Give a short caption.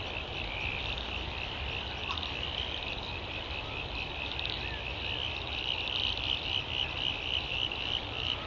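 Frog chorus.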